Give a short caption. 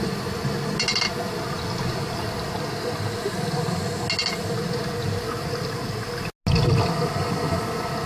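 A scuba diver's regulator breathing underwater, picked up through the camera housing: hissing inhalations and low bubbling rushes of exhaled air, over a steady hum.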